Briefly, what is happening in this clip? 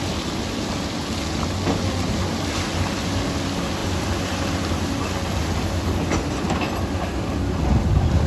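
Komatsu D85EX crawler dozer at work, its diesel engine running steadily under load with the clatter of its steel tracks as it pushes soil and rock with its blade, and scattered knocks throughout.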